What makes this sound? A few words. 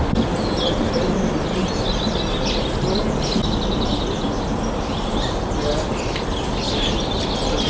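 birds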